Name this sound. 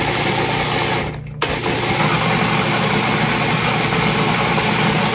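food processor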